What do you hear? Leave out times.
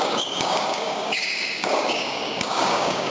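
Basque pelota ball cracking repeatedly off players' strikes, the front wall and the floor during a rally, each hit echoing through the indoor court, with a few brief shoe squeaks and a low murmur of spectators.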